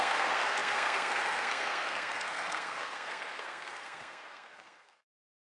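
Large audience applauding, a dense steady clatter of many hands that fades gradually and cuts off to silence about four and a half seconds in.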